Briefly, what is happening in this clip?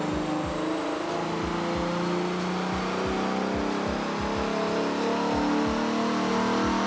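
Lexus GS350's 3.5-litre V6, breathing through an Injen short ram intake, under load on a chassis dyno, its note climbing slowly and steadily in pitch through one long pull. A thin whine rises along with it.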